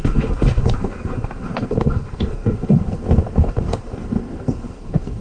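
Irregular clicks, knocks and rustling over a low rumble, with no motor running.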